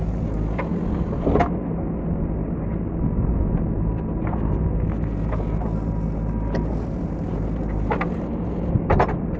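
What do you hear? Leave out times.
JCB 3DX backhoe loader's diesel engine running steadily under hydraulic load while the backhoe digs coal.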